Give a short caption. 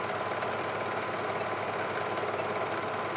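Cine film projector running: a steady, even mechanical clatter that does not change.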